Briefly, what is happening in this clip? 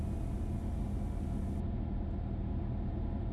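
Cessna 172's engine and propeller running steadily at low power through the landing and roll-out, heard from inside the cockpit.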